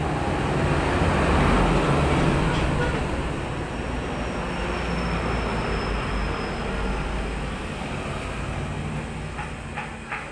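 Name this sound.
traffic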